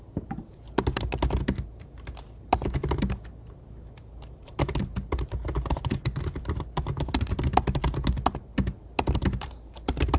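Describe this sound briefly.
Typing on a computer keyboard: several bursts of quick key clicks separated by short pauses.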